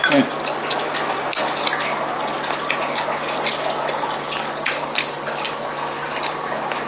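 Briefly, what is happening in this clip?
Metal spoon clinking and scraping against a ceramic plate while scooping fried rice.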